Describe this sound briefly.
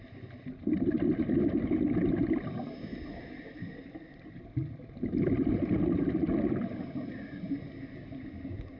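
Scuba regulator exhalations underwater.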